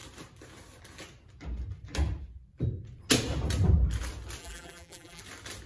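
Fibreglass batt insulation and its kraft paper facing rustling and bumping against the wall studs as it is worked into place around an electrical wire: irregular rustles and soft thumps, the loudest a little after halfway.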